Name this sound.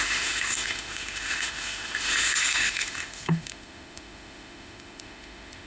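pouring liquid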